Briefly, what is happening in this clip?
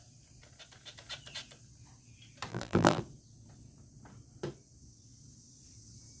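Plastic toy pistol being dry-fired.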